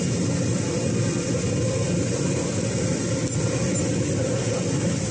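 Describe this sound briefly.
Flatbed CNC cutting machine running as its tool heads cut out a sheet of printed labels: a steady mechanical hum and hiss with a faint high whine.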